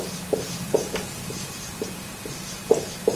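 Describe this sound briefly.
Dry-erase marker writing on a whiteboard: a run of short, quiet taps and faint scratching as letters are written.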